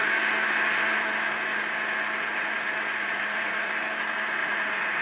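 Electric countertop blender running steadily at speed, grinding mango pieces with milk and sugar into a thick mango juice: a loud, even motor whir with a steady low hum underneath.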